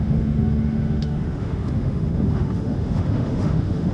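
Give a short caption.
Strong wind buffeting the microphone in a steady low rumble.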